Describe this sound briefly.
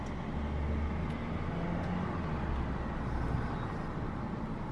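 Steady vehicle rumble and hiss heard from inside a parked car.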